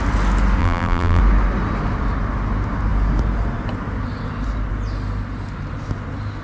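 Steady low outdoor rumble that slowly fades, then near the end a cat gives one short meow.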